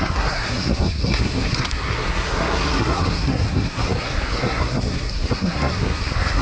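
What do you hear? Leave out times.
Wind rushing over a helmet-mounted camera's microphone as a mountain bike rides fast down a dirt trail, with a steady rumble and many small knocks from the tyres and bike over the rough ground.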